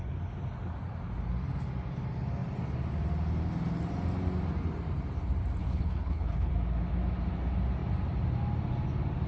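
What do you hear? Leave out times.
Minibus engine and tyre noise heard from inside the cabin while driving at speed.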